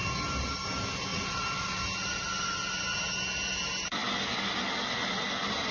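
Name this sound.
carpet extractor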